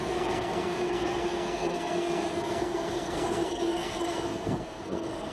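Washington Metro subway train pulling into an underground station and running past along the platform: a steady whining tone over the noise of the wheels on the rails.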